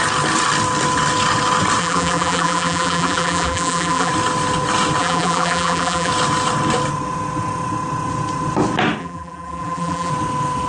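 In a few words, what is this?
potter's wheel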